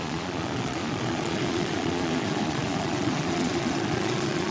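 A steady low mechanical drone, like a distant engine running, unchanging throughout.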